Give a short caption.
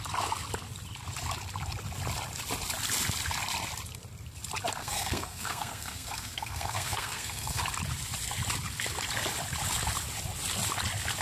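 Hands splashing and squelching in shallow, muddy paddy water among rice stubble while groping for fish.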